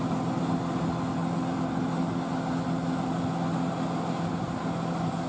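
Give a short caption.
John Deere 9570 STS combine's diesel engine and machinery running with a steady hum.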